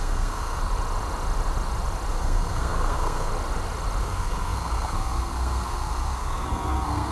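Steady low rumble with a faint hiss: outdoor background noise on a small action-camera microphone, with no distinct event. A faint steady hum comes in during the second half.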